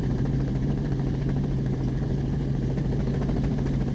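Steady helicopter engine and rotor drone with a constant low hum, unchanging throughout.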